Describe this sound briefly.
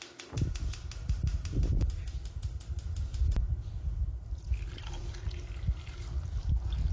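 A ceramic bowl set down with a knock into a steel pot.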